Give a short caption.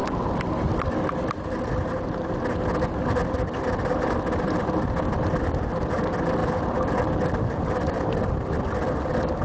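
Steady rushing noise of a bicycle being ridden on a paved path, picked up by a bike-mounted camera: wind over the microphone and tyre and frame rumble.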